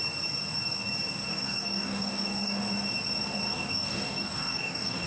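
Cicadas droning: a steady, high-pitched whine that holds one pitch without a break.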